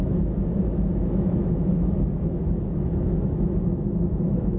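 Steady low rumble inside the cabin of an Airbus A320-214 taxiing, its CFM56 engines at idle thrust, heard from a window seat beside the wing.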